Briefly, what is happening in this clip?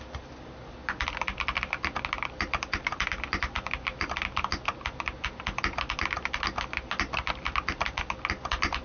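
Continuous typing on an EP84 mechanical keyboard fitted with Akko CS Silver linear switches and LTC LavaCaps KDA-profile double-shot PBT keycaps.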